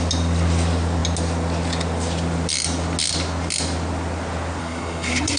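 A steel combination wrench clinking and clicking against a small bolt on a front differential housing as the bolt is tightened back in, in short separate clicks over a steady low hum.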